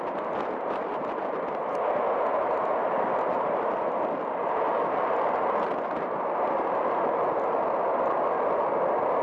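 Eurofighter Typhoon jets' Eurojet EJ200 turbofans at take-off power without afterburner as the jets climb away: a loud, steady jet noise that grows slightly louder about two seconds in.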